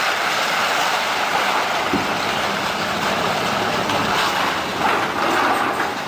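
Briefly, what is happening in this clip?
Building demolition by a hydraulic excavator: a steady din of machinery and breaking, falling debris.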